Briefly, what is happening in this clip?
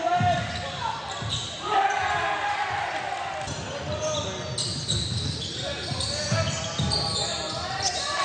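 Basketball being dribbled on an indoor court, a run of repeated thuds, with players' and spectators' voices echoing through the gym hall.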